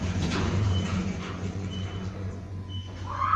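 Otis Genesis lift car running with a steady low hum, and a short high beep repeating about once a second. Near the end a distant voice-like wail rises.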